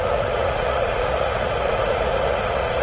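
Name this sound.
machine hum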